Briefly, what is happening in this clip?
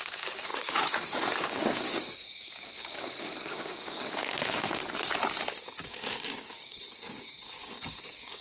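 Fan-palm leaves rustling and crackling as they are handled by hand and gathered into bundles.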